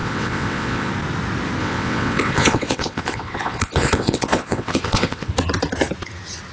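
Typing on a computer keyboard: faint room hiss at first, then a quick, uneven run of key clicks starting a couple of seconds in and stopping shortly before the end.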